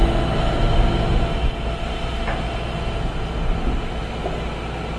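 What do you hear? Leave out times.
Diesel engine of a truck-mounted crane running steadily with a low hum while it holds a locomotive tender on its slings.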